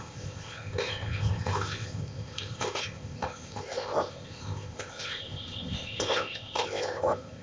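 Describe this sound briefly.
Metal spatula scraping and knocking irregularly against a kadai as chopped elephant foot yam stems are stirred and fried in spice paste, with a sizzle of oil underneath: the stems being sautéed (kosha) in the masala.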